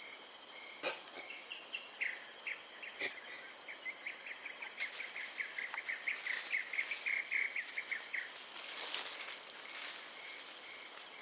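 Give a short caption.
Rainforest insect chorus, crickets or similar: a steady high-pitched pulsing buzz.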